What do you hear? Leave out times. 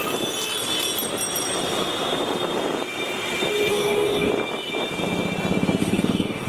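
Busy street traffic noise with vehicle horns.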